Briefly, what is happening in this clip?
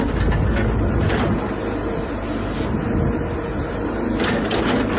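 Caterpillar hydraulic excavator's diesel engine running steadily under load as the bucket pushes through brush. Many sharp cracks and snaps, scattered throughout, as branches and brush break.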